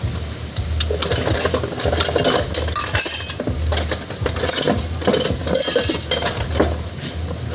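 Steel hand tools clinking and scraping irregularly against the rocker arms and adjusters of a Nissan A12 engine's exposed valvetrain, loudest about four and a half and five and a half seconds in, over a steady low hum.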